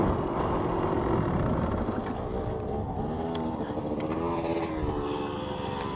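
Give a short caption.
Kawasaki KDX220 single-cylinder two-stroke dirt bike engine running under way, its revs rising and falling as the bike is ridden.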